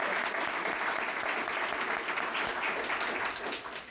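Audience applauding, dense clapping from many hands that dies away near the end.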